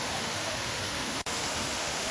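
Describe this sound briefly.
Waterfall pouring over rock ledges into a pool: a loud, steady rush of water.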